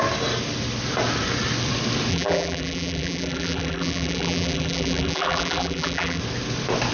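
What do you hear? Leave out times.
Olive oil sizzling steadily in a stockpot as cooked chicken pieces are lifted out with a plastic slotted spoon.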